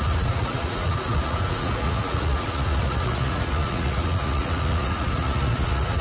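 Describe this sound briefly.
Brazing torch flame burning steadily on a copper refrigerant line as it is heated to braze in a ball valve: an even, low rushing noise with hiss over it.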